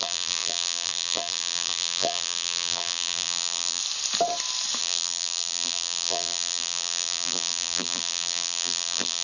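Diced onions sizzling in hot oil in a stainless-steel frying pan, a steady hiss, as a wooden spoon stirs them and knocks lightly against the pan about twice a second.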